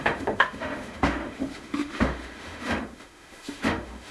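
Wooden beehive body being set down onto the hive's bottom board and shifted into place: a string of knocks and scrapes of wood on wood.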